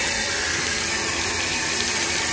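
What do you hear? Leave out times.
Water jetting out of a tractor's rear tyre through its valve in a steady spray. Water has got into the tubeless tyre and is being drained out.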